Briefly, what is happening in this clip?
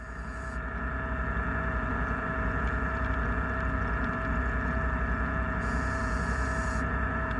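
Underwater sound picked up by a diver's camera: a steady hiss with a few short, high hissing bursts.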